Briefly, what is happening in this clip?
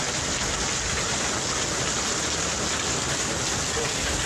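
Heavy rain pouring steadily in a storm, with wind rumbling on the microphone.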